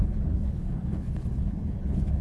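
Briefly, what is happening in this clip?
Passenger train running along the track, heard from inside the carriage: a steady low rumble of wheels on rails, with a few sharp knocks now and then.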